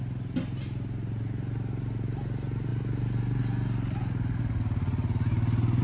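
ATV (four-wheeler) engine running at low speed, getting louder as it approaches over the last couple of seconds. A single short knock about half a second in.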